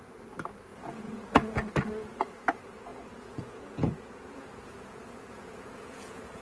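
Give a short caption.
A honeybee swarm buzzing with a steady hum as it is tipped from a plastic bucket into a hollow log hive.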